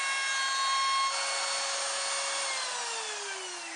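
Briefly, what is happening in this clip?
Electric hand planer running as it shaves pine boards: the motor spins up, and its whine dips and shifts in pitch as the blade takes each cut.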